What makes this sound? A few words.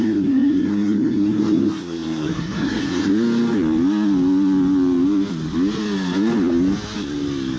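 motorcycle engine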